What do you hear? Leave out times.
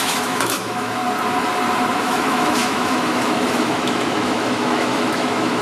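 Hot oil bubbling and sizzling in a commercial deep fryer as blue corn tortilla pieces fry into chips, over a steady machine hum, with a few brief knocks.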